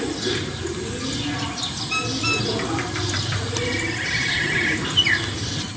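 Small birds chirping: scattered short high chirps, a quick trill about three and a half seconds in, and a brief falling call near the end, over a steady faint outdoor background.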